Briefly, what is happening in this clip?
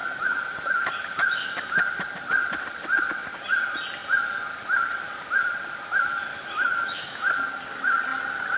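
Forest ambience: a steady high insect drone.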